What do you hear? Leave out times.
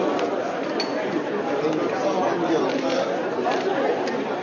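Indistinct chatter of many people talking at once in a large conference hall, with no single voice standing out. A few light clicks are heard over it.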